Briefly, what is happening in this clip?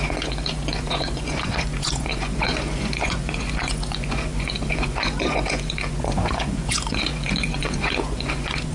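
Close-miked chewing and biting of food: a dense, irregular run of crisp crunches and smacks, including a bite into a crunchy pickled gherkin, over a faint steady low hum.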